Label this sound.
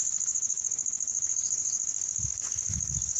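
insect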